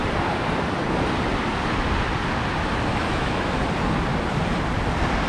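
Steady rush of ocean surf breaking on the beach, mixed with wind on the microphone.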